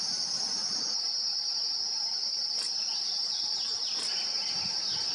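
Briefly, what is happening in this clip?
Forest ambience: insects trilling steadily at a high pitch.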